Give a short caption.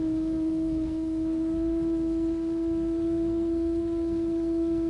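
Steady whine with overtones from the Piper PA-38 Tomahawk's engine at low power as the aircraft rolls out along the runway.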